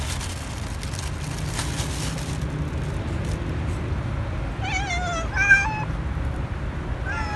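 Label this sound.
cat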